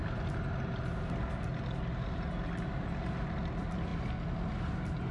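Small outboard motor driving an inflatable dinghy, running steadily at cruising speed, with constant water and wind noise.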